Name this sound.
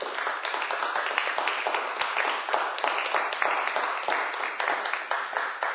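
applause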